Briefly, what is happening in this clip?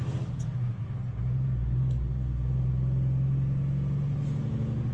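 Semi-truck diesel engine running while driving, heard from inside the cab, with a steady low hum. The engine note climbs and falls a few times as the truck pulls away and changes gears.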